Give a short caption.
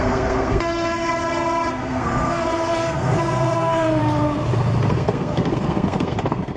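ALCO WDM-3A diesel locomotive running with an express train.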